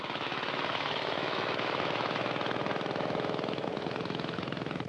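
Go-kart's small engine running steadily, a rapid, even train of firing pulses that cuts in suddenly.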